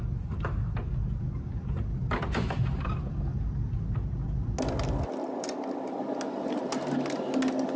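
Plastic clips of a 2022 Toyota Tundra's front grille being pushed and released by hand: scattered sharp clicks and snaps of hard plastic, with handling rattle of the grille. About four and a half seconds in, the background changes abruptly and the clicks come thicker.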